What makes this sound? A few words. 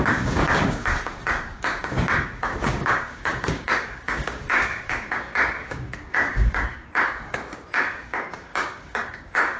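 hand claps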